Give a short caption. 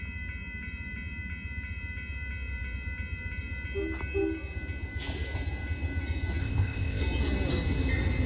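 Amtrak passenger train passing over a grade crossing.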